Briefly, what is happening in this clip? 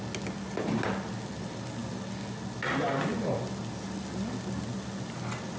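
Marinated duck meat sizzling steadily on a tabletop grill plate.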